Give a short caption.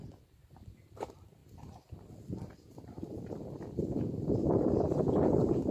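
Footsteps of a person walking on a paved path, a series of faint, separate steps.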